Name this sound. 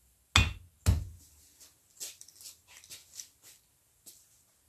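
screwdriver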